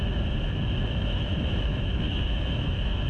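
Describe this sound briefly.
Motorcycle at a steady cruise: constant wind rush over the bike-mounted microphone, loudest in the low range, over an even engine and road drone with a steady higher whine.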